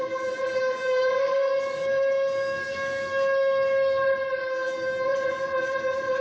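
Ney, the Mevlevi end-blown reed flute, holding one long breathy note with a slight waver.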